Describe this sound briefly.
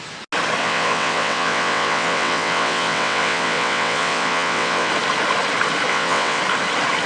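Running water of a shallow rocky stream, a steady rushing hiss. It comes in blocks of outdoor sound that change abruptly.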